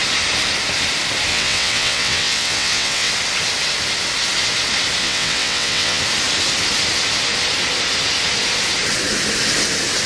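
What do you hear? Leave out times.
A 38 class steam locomotive running, with a steady hiss of steam over its running noise.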